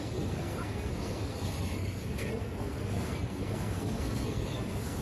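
Autorack freight cars rolling past close by: a steady rumble of steel wheels on the rails.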